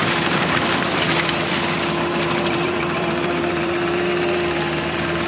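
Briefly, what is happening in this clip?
Prinoth M450s-1600 skid-steer forestry mulcher running under load: a steady high whine from the spinning mulching head and engine, with bursts of grinding noise that come and go as it chews through brush.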